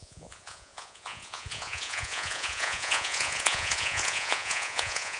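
Audience applauding: a few scattered claps at first, swelling into full applause about one and a half seconds in.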